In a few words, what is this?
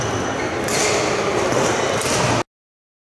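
hall ambience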